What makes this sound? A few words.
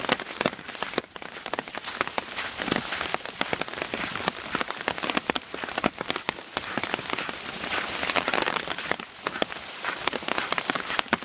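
rain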